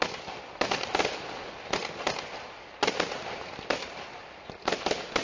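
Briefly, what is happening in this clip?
Night-time mascletà fireworks: aerial shells bursting with crackling stars, a dense, rapid run of sharp bangs one after another.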